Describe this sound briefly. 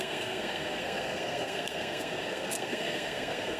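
Gas-canister camping stove burning under a cooking pot: a steady rushing hiss, with a few faint ticks on top.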